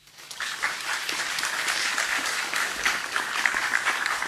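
Audience applauding: many people clapping, swelling within the first half second and then holding steady.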